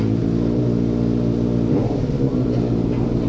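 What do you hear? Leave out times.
Benelli TNT 600i's inline four-cylinder engine idling steadily just after being started.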